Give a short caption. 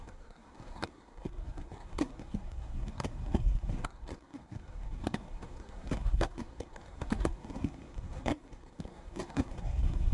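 Horse's hoofbeats on asphalt road in a steady, regular rhythm of sharp clops as a ridden gaited mare moves along in her natural gait.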